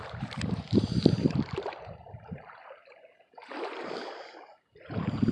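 Gusty wind on the microphone mixed with small waves lapping on the water, rising and falling unevenly with two short lulls.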